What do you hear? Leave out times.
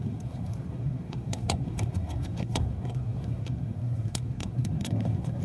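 Light metallic clicks and small taps, scattered and in little clusters, as tiny screws are backed out of a car CD player's sheet-metal top cover with a precision screwdriver and set down, over a faint low rumble.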